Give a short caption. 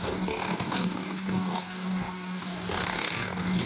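Electric hand mixer running steadily, its whisk beaters churning cocoa powder into a thick egg, sugar and honey sponge batter in a plastic bowl. A steady motor hum sits under an uneven rattle and scrape from the beaters.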